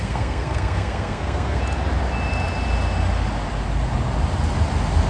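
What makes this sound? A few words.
traffic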